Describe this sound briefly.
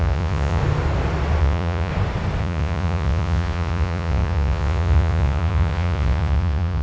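Waves washing on the shore mixed with wind, a steady noisy wash that swells and eases.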